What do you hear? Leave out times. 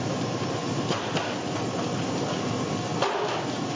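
Bakery kitchen work: repeated knocks and clatter of tools and trays over steady machine noise.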